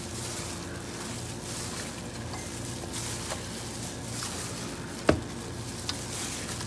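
Gloved hand mixing raw chicken wings in a vinegar and tandoori-masala marinade in a stainless steel bowl: wet squishing and plastic-glove rustling over a faint steady hum, with one sharp click about four and a half seconds in.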